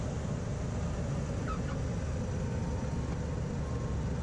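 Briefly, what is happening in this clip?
Pitts S-1S biplane's engine running steadily at low power as the plane lands and rolls out on the runway.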